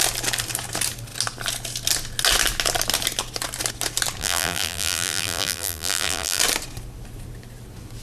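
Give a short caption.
Foil Topps baseball card pack wrappers crinkling and being torn open by hand, in irregular bursts of rustling with short pauses.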